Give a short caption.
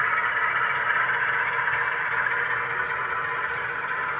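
Sound-equipped model Class 35 Hymek diesel locomotive running, its DCC sound decoder playing diesel engine sound through the model's small speaker, with the coaches' wheels rattling over the model track.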